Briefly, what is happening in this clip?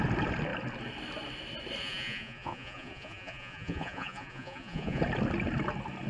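Underwater gurgling and hissing of a scuba diver breathing through a regulator.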